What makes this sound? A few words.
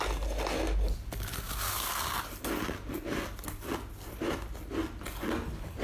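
ice chewing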